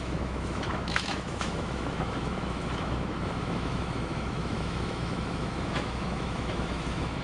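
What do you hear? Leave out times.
Double E remote-control toy excavator working its arm.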